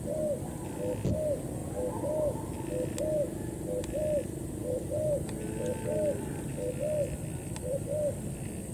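Spotted dove cooing: a steady run of soft, arched coos, about one a second, that stops near the end. A single sharp knock sounds about a second in.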